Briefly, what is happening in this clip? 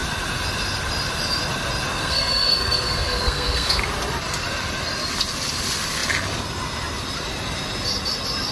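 Busy street ambience: steady traffic noise with short horn toots now and then, and voices in the background.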